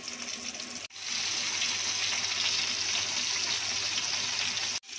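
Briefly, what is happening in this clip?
Ghee and fat sizzling in an oven roasting tray under stuffed pigeons as they brown, a steady hiss over a low hum.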